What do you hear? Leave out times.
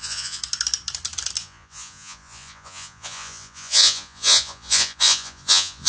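Close-up crafting sounds of paper and stationery being handled for journal decorating.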